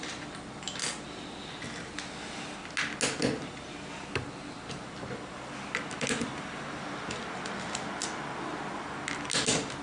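Plastic Lego pieces clicking and clattering as they are handled and pressed onto a baseplate: short sharp clicks in small clusters around three and six seconds in, and a louder cluster near the end.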